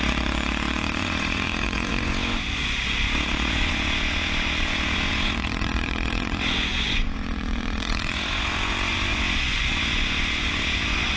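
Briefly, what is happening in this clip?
Honda XR650L single-cylinder four-stroke engine running under way on the road, with a steady rush of noise over the helmet camera.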